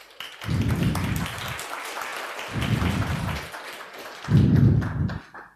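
Audience applauding at the end of a conference talk, a dense patter of clapping that dies away near the end, with a few low muffled thuds under it, the loudest late on.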